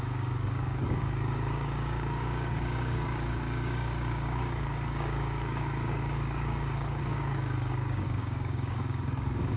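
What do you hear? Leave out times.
Farm vehicle engine running steadily as it drives slowly through tall pasture grass.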